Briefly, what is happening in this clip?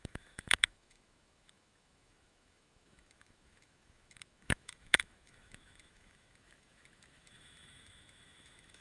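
A snowboard sliding through snow in the trees.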